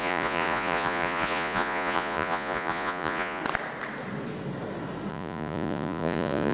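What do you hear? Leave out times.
Vintage film countdown leader played over a hall's loudspeakers: a crackling, rattling old-projector clatter.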